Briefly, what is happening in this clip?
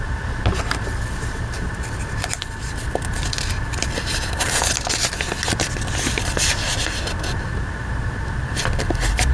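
Hands handling a cardboard box and paper.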